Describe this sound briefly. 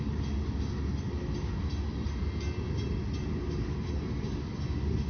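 CSX freight train of refrigerated boxcars rolling past at a grade crossing: a steady rumble with the clickety-clack of steel wheels over the rail joints.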